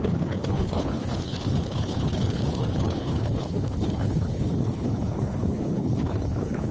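Strong wind buffeting the microphone on a sailboat's deck, a loud steady rush with choppy water splashing along the hull.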